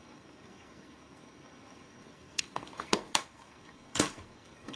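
Handling noise of tablets being picked up and set down on a glass-topped desk: a few sharp taps and clicks about two and a half seconds in, then a louder knock about a second later.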